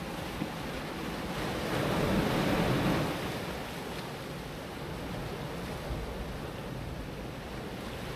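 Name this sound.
ocean waves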